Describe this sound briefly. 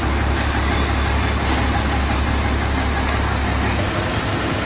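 Mobile crane's engine running steadily.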